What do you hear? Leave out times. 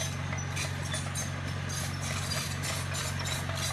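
Small crawler bulldozer's diesel engine running steadily, with its steel tracks clanking, growing gradually louder as it approaches.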